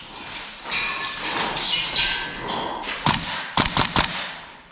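Airsoft gun shots: a single sharp crack about three seconds in, then a quick string of four or so, and one more at the end, after a stretch of rustling noise.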